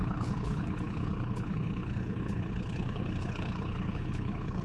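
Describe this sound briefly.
Engines of a high-speed passenger ferry running with a steady low drone as it comes in slowly toward the pier, with indistinct voices in the background.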